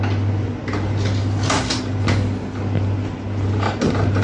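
A screwdriver working the screws on the plastic back panel of a laser printer: a few scattered clicks and handling knocks, the clearest about one and a half seconds in, over a steady low hum.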